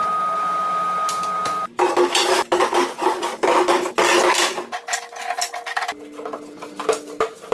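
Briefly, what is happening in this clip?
A run of woodshop sounds.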